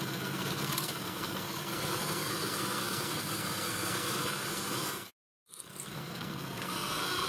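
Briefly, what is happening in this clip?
Pillar drill running and boring a series of holes through a cast iron steam chest cover held in a drill vice, the bit cutting with a high steady whine.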